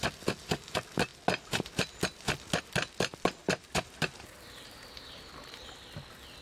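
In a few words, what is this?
mortar and pestle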